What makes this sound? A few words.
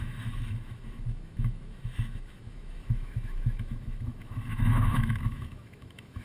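motorcycle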